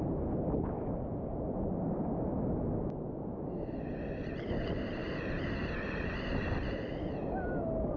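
Whitewater rapids rushing close around a kayak, with water crashing over the camera at the start. A steady high tone from an unclear source sounds over the water for about three and a half seconds midway and again near the end.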